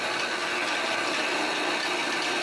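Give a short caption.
A center drill spinning in a drilling machine, first running free with a steady hum.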